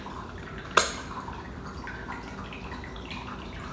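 A person chewing a snack: a sharp click about a second in, then faint, scattered wet mouth sounds.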